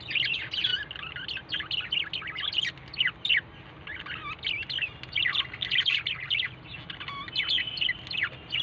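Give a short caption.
Budgerigars chirping and chattering, a steady stream of quick, high chirps.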